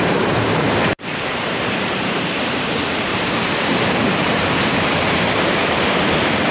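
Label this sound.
ocean waves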